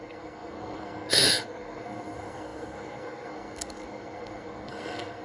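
A single short, sharp breath noise from a person close to the microphone, about one and a half seconds in, over a faint steady hum; a couple of faint clicks follow later.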